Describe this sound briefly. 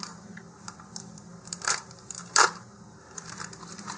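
Clear plastic packaging bag crinkling and rustling as it is slit with a hobby knife and pulled open.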